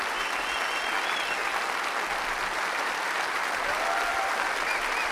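Large audience applauding steadily, with the clapping fading away at the very end.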